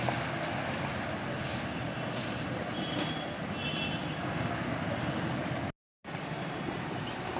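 A bus driving slowly through shallow floodwater: its engine running steadily with water washing around the tyres. The sound cuts out briefly about six seconds in.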